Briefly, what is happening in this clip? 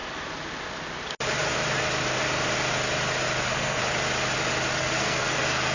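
Engine of a fire-service vehicle running steadily, a constant hum over a noisy bed.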